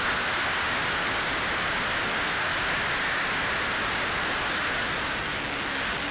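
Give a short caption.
Honda CBR600RR's inline-four engine running hard at track speed, mostly buried under loud wind rush over the bike-mounted camera.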